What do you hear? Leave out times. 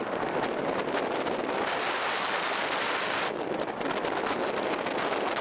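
Speedboat under way at speed: wind buffeting the microphone over the steady rush of water and the boat's motor.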